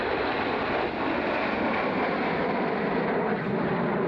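Jet noise from a formation of BAe Hawk jets passing overhead: a steady rush that deepens about halfway through.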